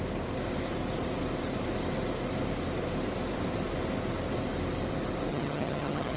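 Diesel train engines running steadily as a Class 156 diesel multiple unit pulls slowly into the platform beside a standing Transport for Wales diesel unit.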